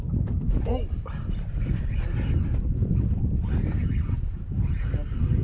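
Steady wind rumble on the microphone aboard a small boat on choppy water, with indistinct voices of people talking now and then.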